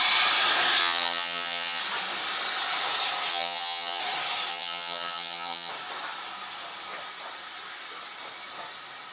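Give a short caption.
Southern Railway U class 2-6-0 steam locomotive 31806 pulling a train of coaches into the station.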